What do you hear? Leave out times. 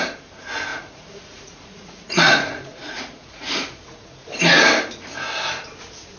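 A man breathing hard through a set of one-arm dumbbell rows.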